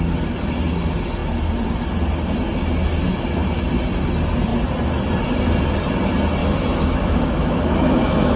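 LNER InterCity 225 electric train pulling out of the station: a steady rumble of wheels and traction with a low hum, slowly getting louder.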